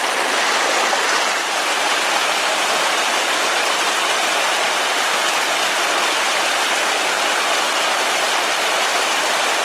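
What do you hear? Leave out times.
Stream water pouring over a small cascade between boulders, a steady rushing.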